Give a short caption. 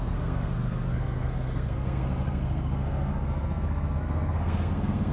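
A 2022 Honda Africa Twin's parallel-twin engine runs under way at road speed, with a steady rush of wind and road noise.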